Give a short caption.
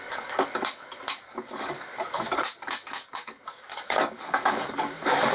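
Plywood cabinet box being turned around on a workbench: irregular wooden knocks and clicks.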